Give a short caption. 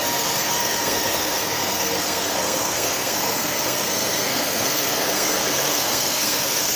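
Turbocharged wood-burning barrel stove running flat out: a steady jet-like rushing roar of forced air and fire, with a faint thin whine held at one pitch.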